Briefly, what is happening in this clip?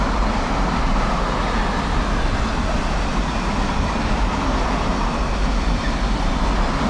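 Container wagons of an intermodal freight train rolling past at speed, a steady rush of wheels on rail.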